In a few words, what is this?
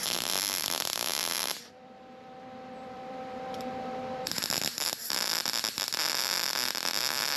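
welder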